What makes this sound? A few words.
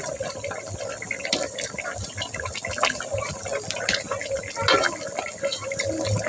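cookware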